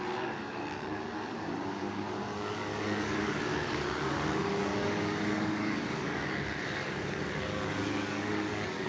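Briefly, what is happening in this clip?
A field of pit bikes racing, several small single-cylinder engines running at once, revving up and down through the corners and straights as they pass near and far, with overlapping rising and falling pitches.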